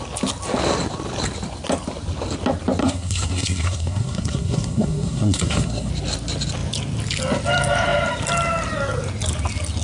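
A rooster crows once near the end, one long call of about two seconds that falls in pitch as it ends. Short clicks and smacks of people eating with their hands from plates come through the whole time.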